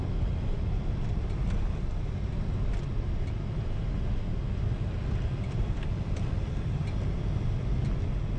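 Vehicle engine running as it creeps along a rough dirt track: a steady low rumble with scattered small knocks and rattles. A pitched engine note drops away just after the start.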